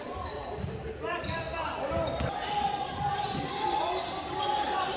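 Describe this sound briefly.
Basketball bouncing on a hardwood gym floor amid the overlapping voices of spectators and players, all echoing in a large gymnasium.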